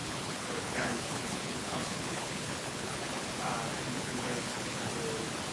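Steady recording hiss with faint, distant speech from an audience member asking a question, too quiet to make out.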